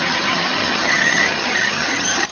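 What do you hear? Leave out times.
Radio-controlled scale crawler trucks creeping over dirt: small electric motors and gearboxes whining, rising and falling with the throttle over a steady hiss.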